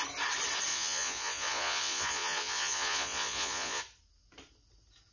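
Compressed-air blow gun blasting, clearing stainless chips off a freshly reamed part: a loud, steady hiss that starts just after the opening and cuts off suddenly about three and a half seconds in, followed by a few light clicks.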